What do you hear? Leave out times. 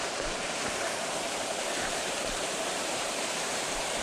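A high, wide waterfall running, its falling water making a steady rush of noise.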